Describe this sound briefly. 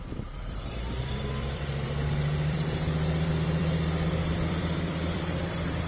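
Diesel engine of a 60-ton rough-terrain crane running as the crane drives slowly past.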